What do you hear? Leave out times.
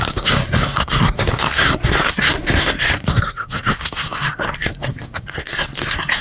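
Rubber gloves slick with a greasy coating, squelching and crackling as the gloved fingers rub and flex close to the microphone: a dense, irregular run of small wet crackles.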